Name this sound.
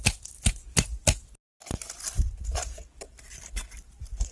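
knife chopping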